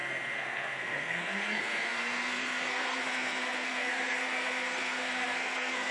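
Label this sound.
blender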